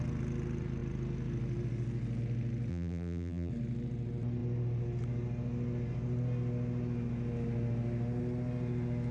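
Bad Boy Elite zero-turn mower's engine running steadily with the cutting deck engaged as it mows a wet hillside, its pitch wavering only slightly.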